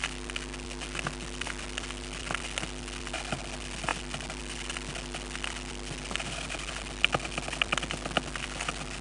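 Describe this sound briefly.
Steady electrical hum inside a budgerigar nest box, with faint scratching and scattered short clicks from the birds moving about the nest.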